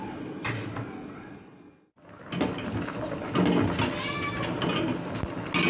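Steady hiss of a pot of pempek boiling on the stove, cut off about one and a half seconds in. Then a wire skimmer scraping and clinking against the stainless steel pot as the boiling fish cakes are stirred, with sharp metal clinks near the end. Around the middle comes a short wavering high-pitched cry.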